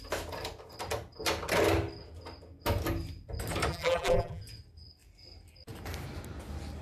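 Key being worked in a door lock under a steel lever handle: a run of metallic clicks, rattles and knocks, loudest about one and a half seconds in. A steady hiss comes in about five and a half seconds in.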